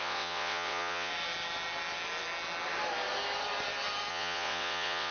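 Several 50 cc two-stroke moped engines racing together, a buzzing of overlapping engine notes whose pitches rise and fall as the riders accelerate and ease off through the turns.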